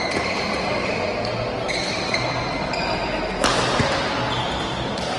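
Badminton rally on an indoor court: shoes squeak on the floor several times, and a sharp racket strike on the shuttlecock lands a little under three and a half seconds in.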